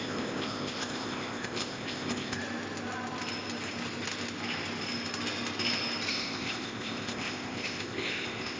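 Electric arc welding: the arc crackles steadily as the bead is run, over a steady low hum.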